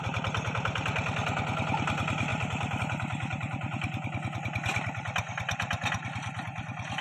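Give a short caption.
Two-wheel walking tractor's single-cylinder diesel engine chugging steadily under load as it works a wet rice paddy.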